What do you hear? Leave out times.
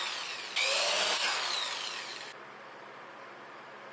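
Corded electric drill boring holes through the thin steel bottom of a tuna can.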